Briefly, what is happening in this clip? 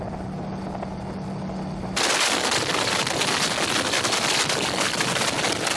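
An SNJ-2's Pratt & Whitney R-1340 radial engine droning in flight with a steady hum, heard muffled from inside the cockpit.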